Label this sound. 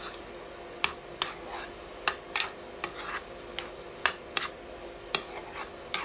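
spatula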